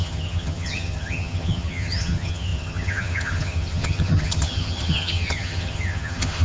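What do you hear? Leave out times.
Birds chirping in short, repeated slurred calls over a low outdoor rumble, with a few faint clicks.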